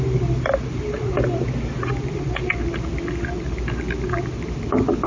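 Light clicks and taps of small glass bottles and essential-oil dropper bottles being handled, about half a dozen separate ticks over a steady low hum. A child's faint drawn-out whine carries on in the background through the first half.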